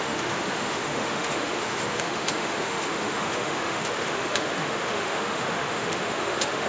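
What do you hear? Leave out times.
Muddy river rushing over a rocky bed: a steady hiss of flowing water, with a few faint sharp ticks scattered through it.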